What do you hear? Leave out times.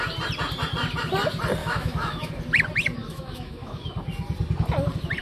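Young poultry peeping in many short chirps, with chickens clucking.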